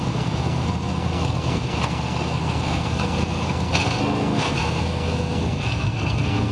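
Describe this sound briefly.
Dirt-track race car engine running hard at racing speed, heard from inside the cockpit, loud and steady with its pitch shifting a little as the throttle comes on and off through the turns.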